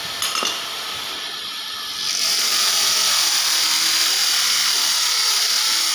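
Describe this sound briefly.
Metal clinks and knocks as a cloth buffing wheel is fitted onto a Powertec bench grinder's spindle.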